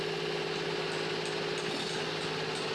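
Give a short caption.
An engine running steadily at a constant pitch, with faint clicking in short runs now and then.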